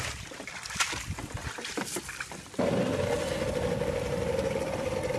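Small fishing boat's engine running steadily, a held drone over a low rumble that cuts in abruptly about two and a half seconds in; before it, scattered clicks and handling noise.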